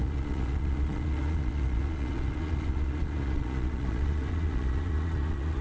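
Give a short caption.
Motorcycle engine running under way on a winding climb.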